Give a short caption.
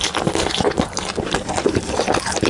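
Close-miked biting and chewing of pizza: crisp crunches and wet mouth clicks in an uneven, dense run.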